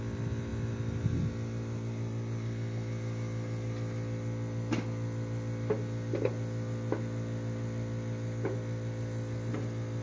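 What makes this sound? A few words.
spray gun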